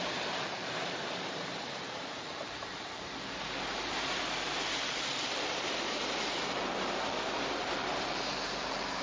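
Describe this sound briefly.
Automatic car wash water jets spraying over a car, heard from inside the cabin as a steady rushing hiss against the glass and body.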